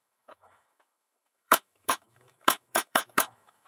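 Pneumatic brad nailer firing seven times in quick succession, each shot a sharp crack as it drives a brad into cherry wood. The shots start about one and a half seconds in and come a few tenths of a second apart.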